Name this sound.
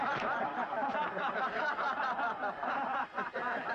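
laughter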